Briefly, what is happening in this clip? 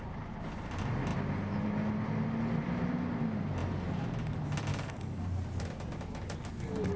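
Volvo B10BLE single-deck bus heard from inside the saloon while it is driving.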